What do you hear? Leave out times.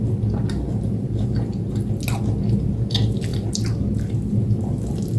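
A spoon scooping a moist, soaked bread mixture from a glass bowl and chewing, heard as quiet wet squishes and small clicks over a low background hum.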